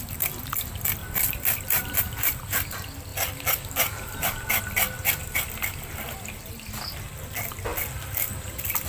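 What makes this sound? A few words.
knife scraping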